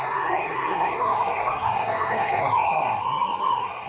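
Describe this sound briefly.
Two emergency sirens sounding together, most likely from the fire engine.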